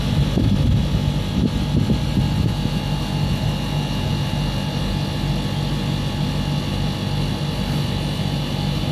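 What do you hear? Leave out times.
A steady mechanical hum with a faint high whine over it.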